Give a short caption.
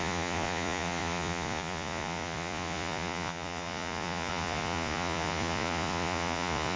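Muddy floodwater rushing and pouring over rocks and debris in a flood-swollen creek, a loud, steady torrent.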